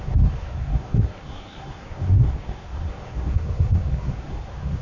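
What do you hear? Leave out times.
Muffled, irregular low rumbling and thumping on the lecture's microphone feed, with a faint steady hum underneath, during a fault in the audio.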